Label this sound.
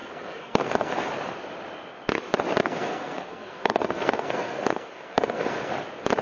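fireworks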